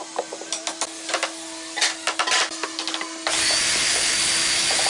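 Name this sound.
hammer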